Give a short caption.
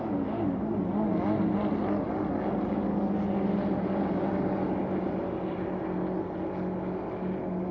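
Several 2.5 Stock class outboard racing hydroplanes running at full throttle, their engine notes wavering as they race.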